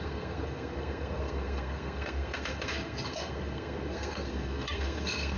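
Kitchen clatter: a few sharp clinks of dishes and utensils, bunched in the middle with one more about four and a half seconds in, over a steady low kitchen hum.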